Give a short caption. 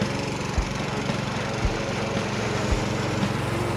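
Riding lawn tractor's engine running steadily while it tows a loaded log trailer over rough dirt.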